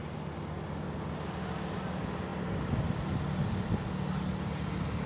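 Vehicle engine running steadily on a mountain road, its hum getting a little louder toward the end.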